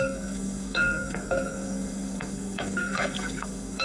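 A stirring utensil clinking irregularly against a glass mixing bowl as eggs are beaten, the bowl ringing briefly after each tap. Liquid is poured into the bowl near the end, over a low steady hum.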